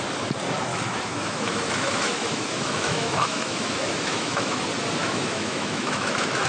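Steady outdoor background hiss, with a single sharp click a little under half a second in and a few faint short calls near the middle.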